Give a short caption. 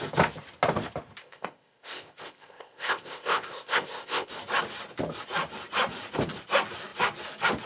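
Handsaw cutting through a weathered cedar board with rapid back-and-forth strokes, in three long bouts with two short pauses.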